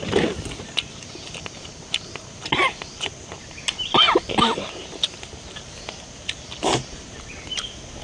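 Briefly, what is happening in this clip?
Sounds of a meal: scattered sharp clicks and knocks.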